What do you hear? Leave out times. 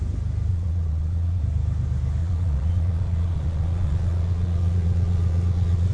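A CSX freight train's diesel locomotives running, heard as a steady low engine sound that grows gradually louder as the train nears.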